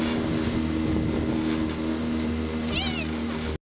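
9.9 hp outboard motor running steadily under way, with water and wind noise. About three seconds in, a short high-pitched squeal; the sound drops out for a moment near the end.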